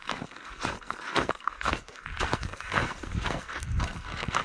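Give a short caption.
Hiking boots crunching steadily on a dry, stony dirt trail at walking pace.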